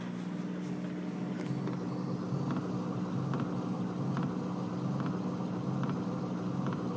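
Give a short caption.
A 40-watt Full Spectrum Engineering CO2 laser cutter raster engraving over a steady machine hum. The laser head's motors drive it back and forth in a regular shuttling pattern.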